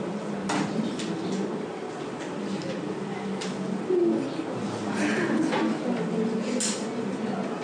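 Small paper strips being handled on a desk: light rustling, with two sharp clicks, one about half a second in and one near the end.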